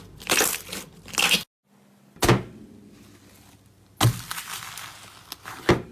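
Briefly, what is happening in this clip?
Hands pressing, squeezing and kneading slime: a run of sticky pops and crackles, some in quick clusters.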